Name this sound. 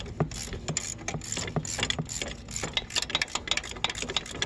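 ratchet wrench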